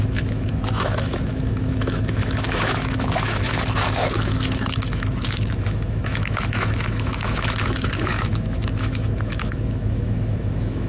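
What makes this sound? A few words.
plastic wrapper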